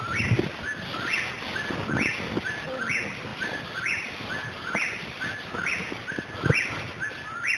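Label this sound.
whip-poor-will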